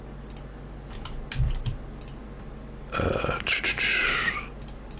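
Scattered clicks of a computer keyboard and mouse. About three seconds in, a louder noisy sound lasts for over a second.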